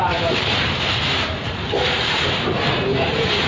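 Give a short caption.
Indistinct voices talking in the background over a low steady hum.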